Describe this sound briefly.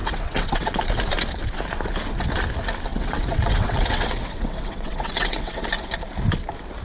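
Mountain bike riding over a rough, rocky trail: a dense, irregular clatter of knocks and rattles from the tyres on rock and the bike itself, with a low rumble underneath.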